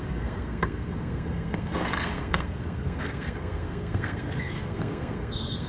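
An Ethernet cable and its plastic RJ45 plug handled at a router's rear ports: a few light clicks and short scrapes over a low steady hum.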